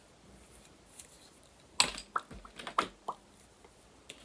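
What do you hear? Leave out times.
Mostly near silence.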